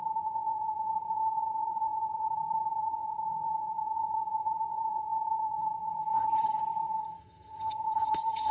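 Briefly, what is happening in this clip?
Steady 885 Hz sine tone from a function-generator-driven loudspeaker sounding into a perspex resonance tube.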